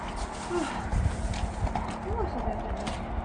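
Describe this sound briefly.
A horse's hoofsteps on packed snow as it is led up to a horsebox ramp, with a soft human voice coaxing it now and then.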